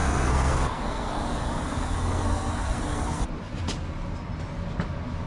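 Steady hiss of nitrogen flowing from a cylinder regulator and hose into a heat pump's refrigerant lines, pressurizing the system to find a suspected leak. The hiss stops suddenly about three and a half seconds in, followed by a couple of faint ticks.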